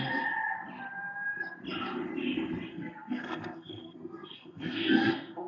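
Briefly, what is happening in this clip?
A voice over a video call, sounding out words haltingly in short broken stretches with some long drawn-out sounds.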